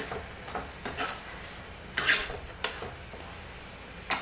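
Metal spoon scraping and tapping against a non-stick pan while stirring diced mango in sugar, a few separate scrapes and clicks, the loudest about two seconds in.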